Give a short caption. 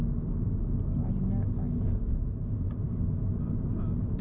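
Road and engine noise inside a moving car's cabin: a steady low rumble, with an engine hum that shifts pitch a few times.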